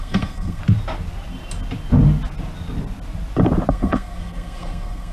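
Scattered knocks and clicks of a tablet being handled on a wooden workbench and a charging cable being plugged into it, with a heavier knock in the middle and a quick cluster of clicks later on, over a low steady hum.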